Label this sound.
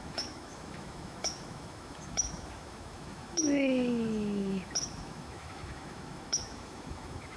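bird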